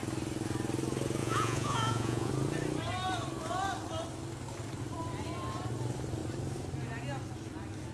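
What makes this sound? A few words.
motorcycle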